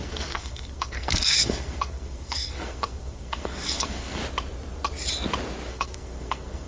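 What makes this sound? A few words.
nail file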